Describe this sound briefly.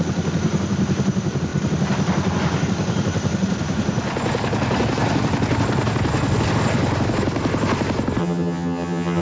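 Chinook tandem-rotor helicopter flying low and close, its rotors beating in a fast, steady chop, with a thin high whine over it.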